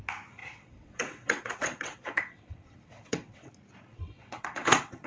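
Irregular plastic clicks, taps and small scrapes as an SJCAM SJ6 Legend action camera is fitted onto a helmet-top mount.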